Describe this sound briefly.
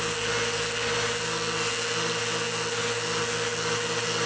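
Vacuum cleaner running steadily, drawing air through a Flowbee vacuum hair clipper as it is passed over the hair, its clipper blades driven by the suction. An even, unbroken hum with a strong single whine over a rush of air.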